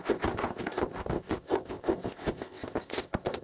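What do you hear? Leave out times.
A multi-tool knife blade sawing through a thin plastic milk jug: a rapid, irregular run of scraping and crackling strokes as the blade cuts and the plastic flexes.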